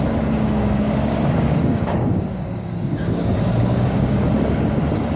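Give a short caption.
Cummins N14 inline-six turbo diesel running in a 1989 International F-9370 dump truck. It begins abruptly, holds a raised, steady speed with a brief dip.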